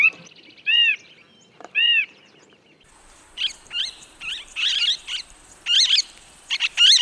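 A nuthatch giving nasal, evenly spaced calls, a quick run of them and then two single notes about a second apart. Parakeets then take over with shrill, chattering screeches that grow denser and louder toward the end.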